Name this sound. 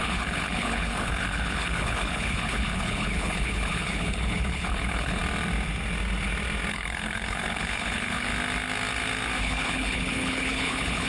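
motorcycle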